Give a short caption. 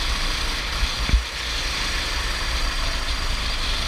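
Go-kart engine running steadily.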